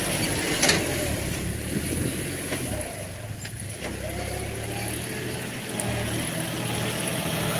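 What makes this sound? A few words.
tractor engine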